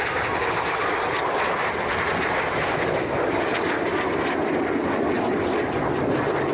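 BAe Hawk jets flying past, their Rolls-Royce Turbomeca Adour turbofans making a loud, steady jet rush.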